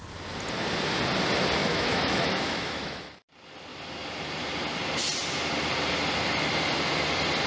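Steady machinery noise of a biowaste treatment hall, with conveyors and process equipment running and a faint high whine over it. It fades in, cuts out abruptly a little under three and a half seconds in, then fades back in.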